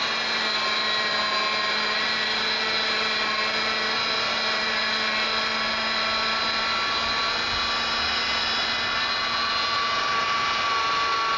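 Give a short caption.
EMAX 2204 brushless miniquad motor spinning at a steady speed with a steady whine, while a flat file held lightly against its spinning aluminium bell scrapes off metal to balance the out-of-balance bell.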